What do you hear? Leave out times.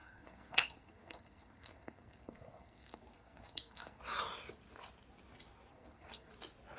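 Eating sounds of two people eating rice and curry by hand.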